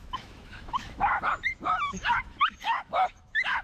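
Small-dog barking and yipping: about ten short, sharp barks and yips in quick, irregular succession.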